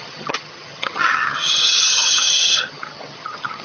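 Broth poured from a small metal pot into a copper kettle: a splashing pour of about a second and a half, beginning about a second in, with a few light metal clicks around it.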